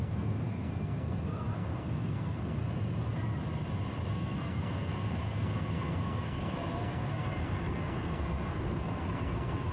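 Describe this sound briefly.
E655-series 'Nagomi' electric train pulling out of a station platform and picking up speed: a steady low rumble of the moving cars.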